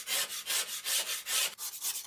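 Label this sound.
scraper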